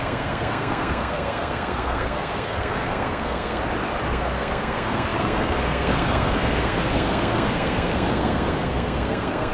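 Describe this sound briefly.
Ocean surf breaking and washing up a sand beach.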